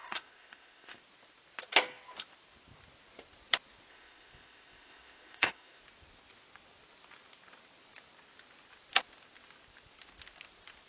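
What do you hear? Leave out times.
Clear plastic sheeting rustling and crinkling as it is handled.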